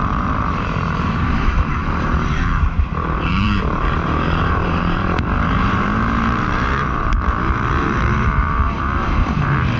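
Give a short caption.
Motocross bikes racing, engines running hard and rising and falling in pitch as they rev.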